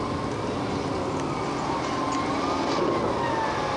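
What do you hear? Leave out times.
Heavy diesel earthmoving machinery at work.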